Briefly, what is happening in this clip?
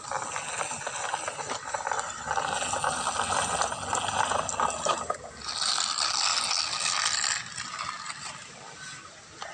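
Plastic toy trucks handled on dry dirt.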